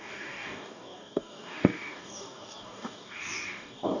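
Crows cawing, three separate caws about a second and a half apart. Between them come four sharp clicks from a cardboard smartphone box being handled and turned over; the loudest is a little under two seconds in.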